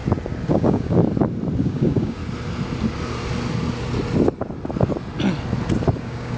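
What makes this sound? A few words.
wind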